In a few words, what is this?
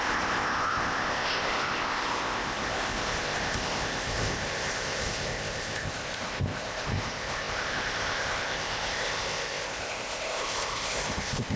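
truck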